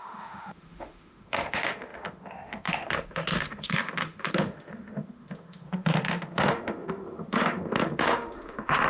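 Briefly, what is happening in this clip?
Solid wooden Cuboro blocks knocking and clacking together as they are set into place on a stack, in scattered sharp knocks.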